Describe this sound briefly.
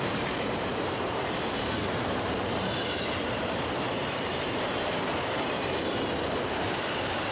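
Diesel freight locomotives, a GE ES44AC and a GMD SD60, approaching and passing.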